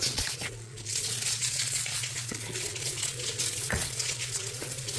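Plush fried-egg dog toy with a crinkle insert crinkling continuously as it is handled and chewed, with a few sharper crackles.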